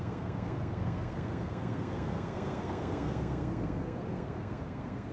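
Steady road traffic from cars and vans passing on a multi-lane city street, a continuous noise of tyres and engines that swells briefly about two and a half to three and a half seconds in as a vehicle goes by.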